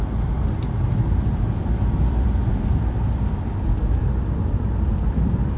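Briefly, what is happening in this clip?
Steady low rumble of a passenger van heard from inside its cabin.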